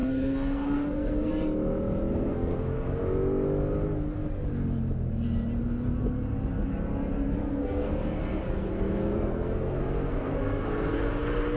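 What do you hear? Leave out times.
2022 Shelby GT500's supercharged 5.2-litre V8 heard from inside the cabin on track, accelerating hard and backing off, its pitch climbing and falling several times with speed and gear changes.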